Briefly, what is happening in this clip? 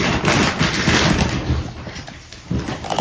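A cat eating dry kibble from a bowl.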